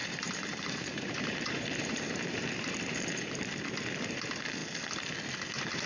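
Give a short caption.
Bicycle tyres rolling over a gravel path: a steady crunching with many small clicks of stones under the wheels.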